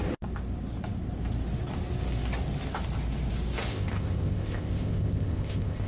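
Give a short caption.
Steady low rumble inside a Taiwan Railways passenger carriage, with a few light clicks and knocks.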